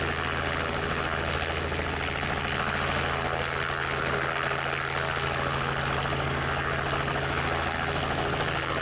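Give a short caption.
Robinson R44 helicopter hovering low, its main rotor and six-cylinder Lycoming piston engine running loud and steady.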